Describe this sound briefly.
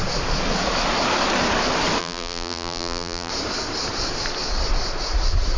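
Sea waves washing onto a rocky shore, with wind gusting on the microphone.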